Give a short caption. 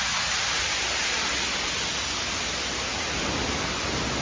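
Strong wind blowing through birch and spruce treetops, a steady rushing hiss of leaves.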